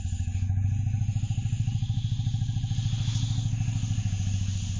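A low drone pulsing fast and evenly, with a steady hiss above it, from the sound backing of a recorded sound-poetry piece.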